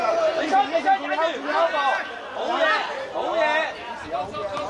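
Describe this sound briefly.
Men shouting and talking, with a few sharp thuds of a football being kicked.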